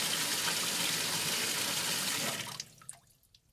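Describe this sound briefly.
Magic Chef 20-pound washer filling its tub with water for the rinse.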